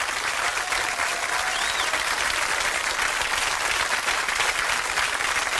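Studio audience applauding steadily as the episode ends.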